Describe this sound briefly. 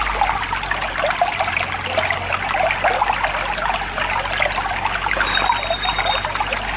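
A shallow creek running and trickling steadily.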